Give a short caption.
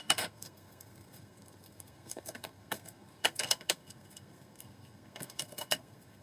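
Plastic beads inside a clear, jiggly slime clicking and rattling against each other as the slime is squeezed and stretched by hand.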